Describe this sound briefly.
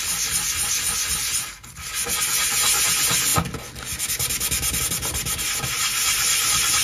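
A small plastic model lifeboat hull wet-sanded by hand in circular strokes on 800-grit abrasive paper: a steady gritty rubbing hiss.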